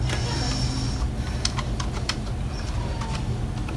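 Typing a password on a computer keyboard: a run of faint, irregularly spaced key clicks.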